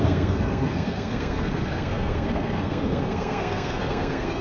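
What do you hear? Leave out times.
Double-stack container freight train's well cars rolling past close by: steady steel-wheel-on-rail noise with clatter and faint falling wheel squeal.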